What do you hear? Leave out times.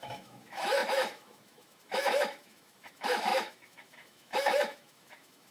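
Turnigy hobby servo on 6.6 V driving its arm out and back to centre in a centering test.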